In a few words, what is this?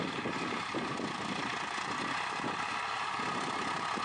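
tractor engine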